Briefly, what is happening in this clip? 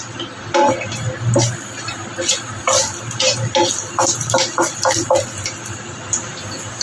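Whole garam masala spices (cardamom pods, cloves) frying in hot oil in a frying pan, crackling and popping in irregular sharp ticks.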